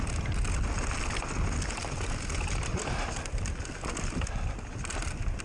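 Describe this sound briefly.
Mountain bike descending fast on a rough trail.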